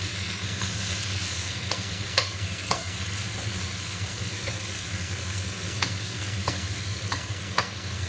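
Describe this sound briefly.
Tomatoes sizzling as they are stir-fried in a wok, with a metal spatula scraping and clicking against the wok again and again, over a steady low hum.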